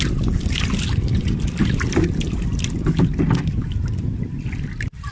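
Paddled outrigger canoe moving through water, with scattered splashes from the paddle under a strong, steady rumble of wind on the microphone.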